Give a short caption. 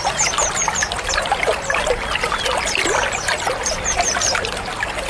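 A flock of white-eyes chattering together: a dense, unbroken mass of many overlapping high chirps and twittering calls.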